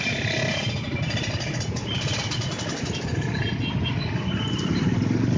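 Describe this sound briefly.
Mixed road traffic, mostly motorcycles with some cars, running and pulling away over a railway level crossing.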